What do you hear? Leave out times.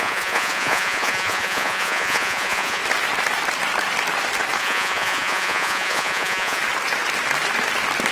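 Large crowd applauding steadily, with scattered shouts and cheers rising here and there above the dense clapping.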